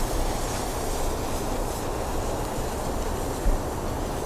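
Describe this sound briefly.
Fireworks burning.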